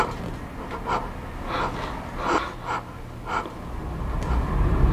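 A man breathing hard and unevenly in fright: about six short, sharp breaths and gasps. A low rumble swells in near the end.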